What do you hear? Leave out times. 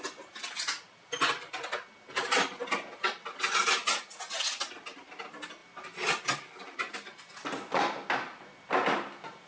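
Packing tape and protective film being peeled and pulled off a Canon MF113w laser printer's plastic casing: irregular scratchy rips and rustles, with plastic clicks and knocks as its lid and paper tray are opened.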